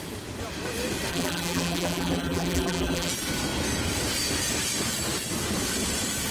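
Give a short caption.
Freight cars rolling past: a steady rumble and rattle of steel wheels on the rails, with a faint high wheel squeal now and then.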